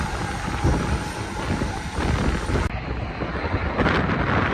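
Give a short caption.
Steady aircraft engine noise on a flight line, with wind buffeting the microphone.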